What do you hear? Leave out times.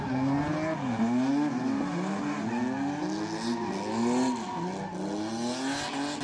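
Drift car engine revving hard up and down over and over.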